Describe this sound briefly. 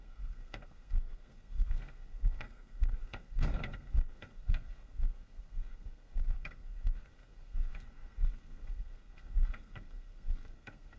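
Walking footsteps under a carried overturned canoe, heard from beneath the hull.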